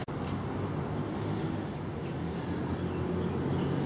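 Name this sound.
road traffic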